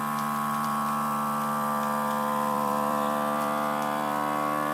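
FoodSaver vacuum sealer's pump running steadily, drawing the air out of a vacuum-seal bag packed around a mylar bag of dried fruit and nuts. The hum starts to climb slightly in pitch near the end as the bag pulls tight.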